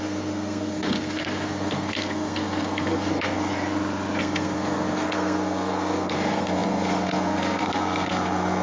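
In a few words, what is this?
hand tools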